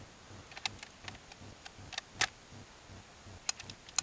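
A .303 bolt-action rifle being handled and loaded: a scattering of light, sharp metallic clicks as rounds and bolt are worked, the sharpest about two and a half seconds in.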